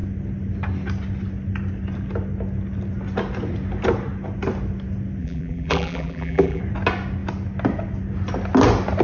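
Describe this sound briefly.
Scattered small clicks and taps of hand tools, with a screwdriver turning the screws that hold the battery cover on an iRobot Braava 380t robot mop, and metal tools knocking in a plastic tool case.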